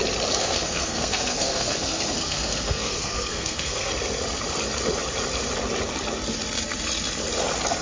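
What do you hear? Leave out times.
Water gushing out of the open end of a water supply pipe in a strong jet, splashing onto grass and paving as the line is flushed. The rush of water runs steadily throughout.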